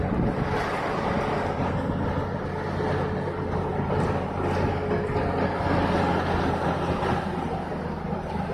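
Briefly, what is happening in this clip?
Diesel engine of a wheel loader working hard as it pushes snow with its front bucket.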